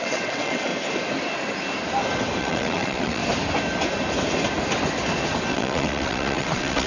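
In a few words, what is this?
freight train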